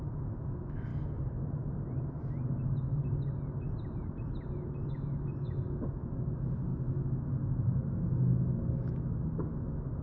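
Steady low rumble, with a bird singing a quick run of repeated chirping notes from about three to six seconds in.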